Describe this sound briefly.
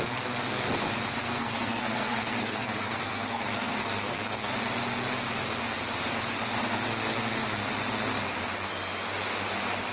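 Tarot 680 Pro hexacopter in flight, heard from its onboard camera: a loud, steady buzz of six electric motors and propellers whose hum shifts up and down in pitch as the motors correct, over a rush of wind noise.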